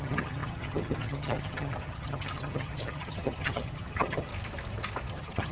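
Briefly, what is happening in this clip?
Hot oil crackling and spattering steadily in an electric deep fryer as a batch of smelt fries, over a steady low hum.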